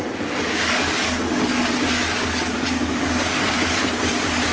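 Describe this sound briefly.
Tractor-driven concrete mixer turning, with wet concrete and gravel sloshing and churning inside the drum, over the Steyr 50 tractor's engine running steadily.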